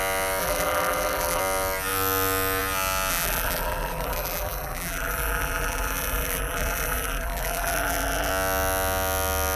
Rasimpaşa, Recaizade Sk., Kadıköy/İstanbul, Turkey - hairdressing
hairdressing.
2 x dpa 6060.